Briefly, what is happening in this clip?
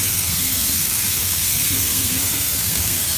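Paint spray gun hissing steadily as it sprays chrome paint onto a motorcycle body part.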